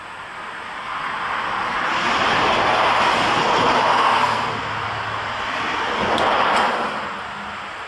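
Road traffic: a passing car's tyre and engine noise swells over a few seconds and fades, then a second, shorter swell as another vehicle goes by. A single sharp click comes near the end.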